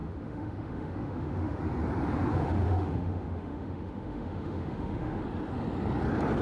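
Road traffic: two vehicles pass one after the other, each a rush of noise that swells and fades, one about two and a half seconds in and the other about six and a half seconds in.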